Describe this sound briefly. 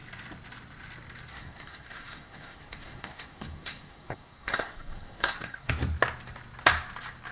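Irregular clicks and taps of a small screwdriver turning screws into the plastic casing of a Scribbler 2 robot as it is handled and turned.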